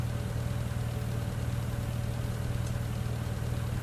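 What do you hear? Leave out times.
Steady, low engine drone of a simulated military vehicle from a virtual-reality combat simulation's driving scene, played back over a hall's speakers.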